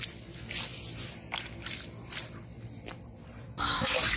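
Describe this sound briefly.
Water splashing and sloshing in an aluminium pot holding freshly caught live fish.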